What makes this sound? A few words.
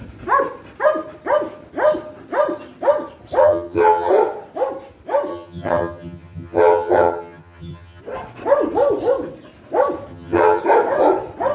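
dog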